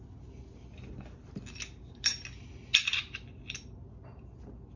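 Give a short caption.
Small metal engine parts clinking and knocking on a workbench while a cloth shop rag rubs over them as they are wiped clean. A few sharp clinks.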